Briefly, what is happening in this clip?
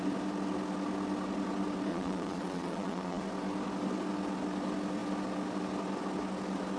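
A steady machine hum at a constant pitch, unchanging throughout.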